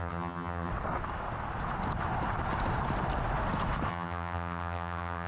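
Electric mountain bike's tyres crunching steadily over a loose gravel track, with wind rumbling on the GoPro's microphone.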